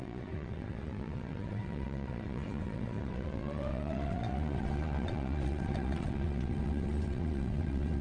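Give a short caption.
Rolls-Royce Trent XWB turbofans on an Airbus A350-900 spooling up to normal takeoff thrust, heard from inside the cabin.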